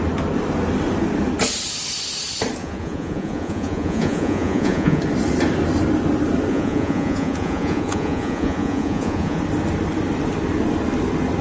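LY 9011 hot bar bonding machine humming steadily, with a short, loud hiss of compressed air about one and a half seconds in that cuts off suddenly about a second later. A few faint clicks follow.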